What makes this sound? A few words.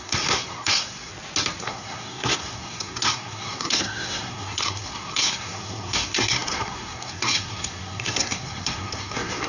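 ladle in pot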